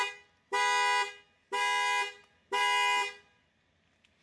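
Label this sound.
car horn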